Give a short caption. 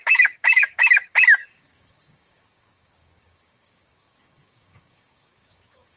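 Grey francolin (titar) calling.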